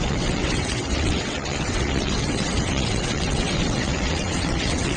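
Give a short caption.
Freight train of open wagons running at speed through floodwater over the tracks.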